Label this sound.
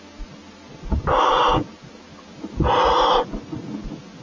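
barn owl chick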